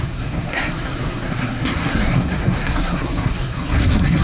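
Wind rumbling on the microphone, with a louder gust-like surge near the end as a hooked bass thrashes and splashes at the surface.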